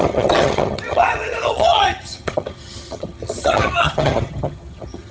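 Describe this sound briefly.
Men's voices shouting and laughing.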